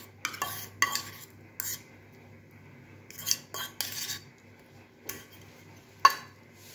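Metal spoon scraping and clinking against a small stainless steel bowl while scooping cream out of it. The clinks come at irregular moments, the sharpest about six seconds in.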